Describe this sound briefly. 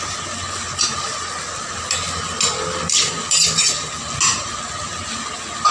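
Metal spoon clinking against the aluminium inner pot of a rice cooker as spice is added to raw chicken.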